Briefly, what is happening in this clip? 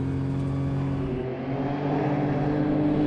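Ford Fiesta Rally3 rally car's turbocharged three-cylinder engine running hard on a gravel stage. It holds fairly steady revs.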